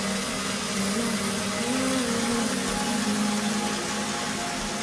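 Compact rice milling machine running: a steady motor hum over the hiss and rattle of milling, with a few brief swells in pitch.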